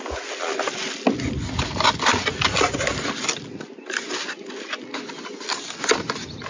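A small cardboard box being handled and its flap pulled open, with cardboard scraping and bubble wrap rustling. Three sharp knocks come about one and a half seconds in, again a second later, and loudest near the end.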